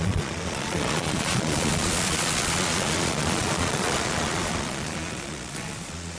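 Ocean surf breaking and washing over the beach: a rush of foaming water that swells about a second in and fades away over the next few seconds. Wind on the microphone, with two low thumps near the start.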